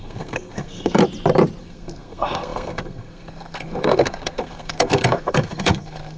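Irregular sharp knocks and rattles of gear being handled on a fishing boat, like a storage box lid being opened and its contents rummaged through, over a faint low steady hum.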